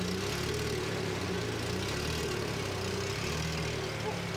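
Pagani Zonda F Roadster's 7.3-litre Mercedes-AMG V12 idling steadily through its quad-tip centre exhaust.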